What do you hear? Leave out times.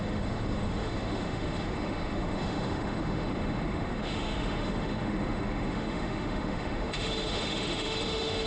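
Steady road and engine noise heard from inside a moving car through a dashcam microphone.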